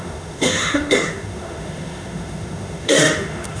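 Coughs: two short coughs about half a second apart, starting a little over half a second in, then a louder cough about three seconds in, over a low steady room hum.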